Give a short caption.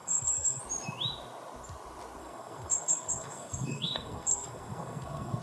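Songbirds singing.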